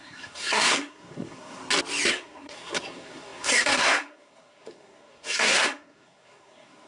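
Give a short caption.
Cordless Makita impact driver driving screws into wood in a series of short bursts with pauses between.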